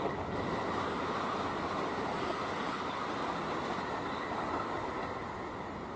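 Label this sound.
freight train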